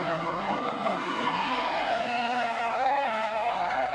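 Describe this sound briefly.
High-performance outboard race boat at full throttle on a top-speed pass, its engine's high whine dropping steadily in pitch as it goes by and pulls away.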